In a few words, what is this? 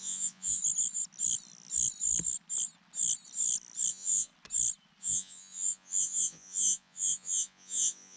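cuckoo chick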